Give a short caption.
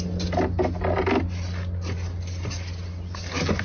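Nudura ICF foam forms being handled and fitted by hand.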